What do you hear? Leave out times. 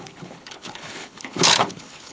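Socket ratchet wrench clicking in quick runs of sharp ticks as half-inch bolts are backed out of a rusted steel lawnmower deck.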